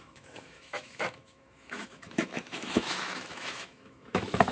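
Paper and cardboard rustling with light knocks and clicks as a packing slip is handled and a boxed Blu-ray Steelbook is lifted out of a cardboard shipping box. There is a stretch of uneven rustling in the middle and a quick run of clicks near the end.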